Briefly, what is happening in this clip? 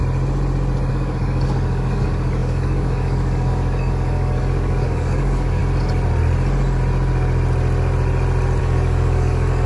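Kubota L2501 compact tractor's three-cylinder diesel engine running steadily while the front loader digs.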